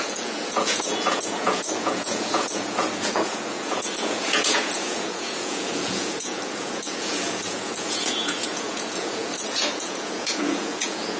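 Thick milk, curd and mango mixture boiling in a non-stick pan on a gas burner, with bubbles bursting in irregular sharp pops and ticks, one to three a second, over a steady low background noise.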